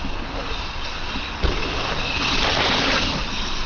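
Mountain bike ridden fast down a dirt trail: tyres rolling over the dirt and wind rushing over the microphone. A thump comes about one and a half seconds in, and the rush grows loudest near the three-second mark.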